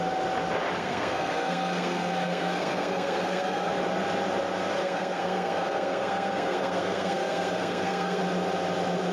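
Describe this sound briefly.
The engines of a 900-horsepower rigid inflatable boat running steadily at speed, a constant drone over the rush of the churning wake and spray.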